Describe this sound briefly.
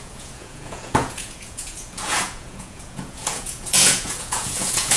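Trading card packs being torn open and handled by hand: wrappers crinkling and ripping, and cards shuffling.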